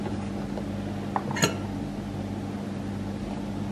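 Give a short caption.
A metal spoon clinking against a ceramic bowl as black beans are spooned onto rice.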